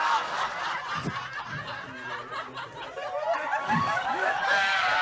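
Audience laughing loudly at a joke's punchline, many overlapping laughs throughout.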